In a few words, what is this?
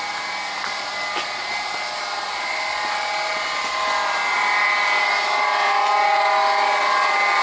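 engine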